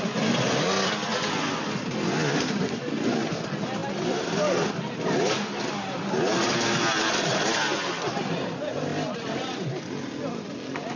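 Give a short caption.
Off-road motorcycle engine revving up and dropping back repeatedly as the rider works the bike over obstacles, with people's voices mixed in.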